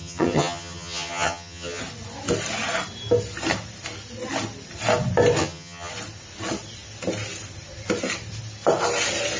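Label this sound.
spatula stirring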